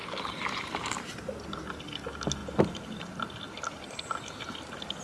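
Hot water poured from a stainless steel kettle onto coffee grounds in a paper pour-over filter, a soft, quiet trickle, with small handling ticks and one light knock about three seconds in.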